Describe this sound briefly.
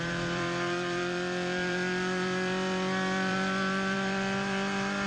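Race car engine heard from inside the cockpit, running hard at high revs with a mostly steady pitch.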